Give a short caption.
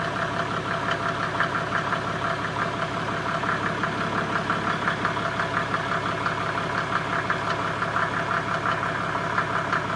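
Mercedes W126 300SDL's OM603 3.0-litre inline-six turbodiesel cold-starting at −2 °C.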